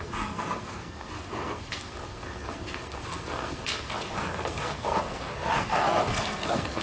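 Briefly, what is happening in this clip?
Hoofbeats of a dressage horse working on the sand footing of an indoor arena: soft, repeated thuds in a steady rhythm.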